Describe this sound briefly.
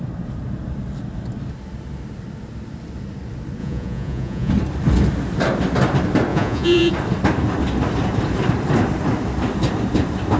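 Vehicle driving, heard from inside the cabin: a steady low rumble of engine and tyres.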